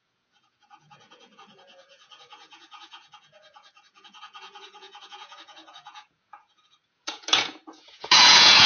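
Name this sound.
colored pencil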